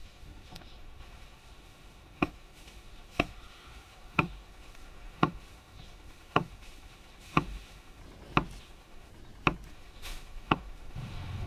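Large knife chopping through peeled ripe bananas onto a thick wooden chopping block: nine sharp knocks, evenly spaced about once a second.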